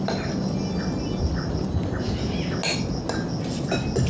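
A metal spoon clinking against a plate while eating: a few short, sharp clinks, the loudest a little past two and a half seconds in, over a faint low steady hum.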